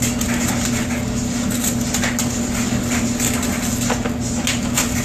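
Plastic packaging of raw chicken being opened by hand: light crinkling with a few sharp clicks, over a steady low hum.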